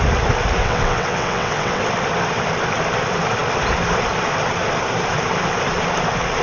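Water pouring through a gap in an old stone weir into a pool on a small river: a steady rushing and splashing.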